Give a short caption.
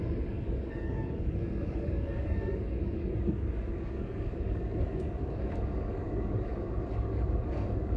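Amtrak Capitol Limited passenger train in motion, heard from inside the car: a steady low rumble of the wheels running on the rails, with a few sharp clicks.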